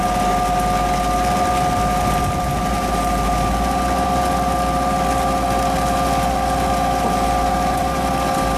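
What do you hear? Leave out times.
Electric-powered CEC 6x16 wash plant running: its feeder, screens and conveyors give a steady mechanical noise with a high, steady whine.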